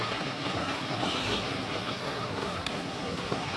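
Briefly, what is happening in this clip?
Diesel-hauled passenger train running past along the track.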